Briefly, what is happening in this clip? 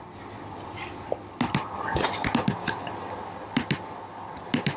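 Computer clicks, sharp and irregular, about fifteen of them in small groups.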